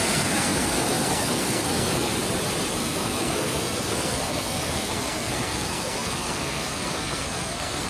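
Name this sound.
creek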